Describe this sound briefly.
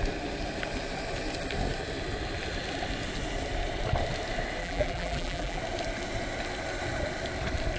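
Underwater ambient noise picked up by a camera in its waterproof housing.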